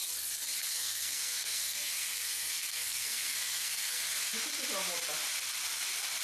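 Thick slice of marbled ribeye (kkot-deungsim) sizzling in a steady hiss on a hot electric grill pan as it is laid down and pressed flat with tongs.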